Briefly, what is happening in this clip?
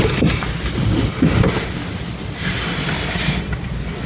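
A handful of sharp knocks and clicks.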